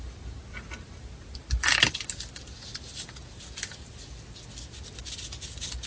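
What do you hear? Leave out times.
Fingertips rubbing gold metallic wax over an embossed paper panel, bringing out the embossing.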